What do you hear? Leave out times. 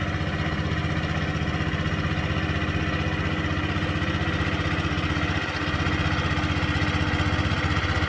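Small wooden river boat's motor running steadily as the boat comes in.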